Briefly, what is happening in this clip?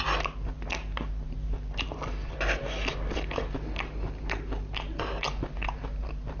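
A person chewing mouthfuls of dry chatpate, crumbled crunchy noodles mixed with onion, with many sharp, irregular crunches.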